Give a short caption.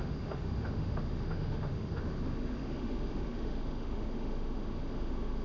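Scania truck's diesel engine running at low speed, heard from inside the cab as a steady rumble.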